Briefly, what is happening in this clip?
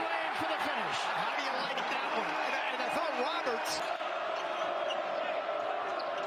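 Basketball bouncing on a hardwood court over a steady arena crowd.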